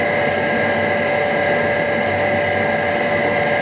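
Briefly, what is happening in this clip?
Surface grinder running with a steady whine while its wheel regrinds the worn end of an end mill's cutting edges. A few times, briefly, a higher grinding hiss joins in as the wheel touches the edge.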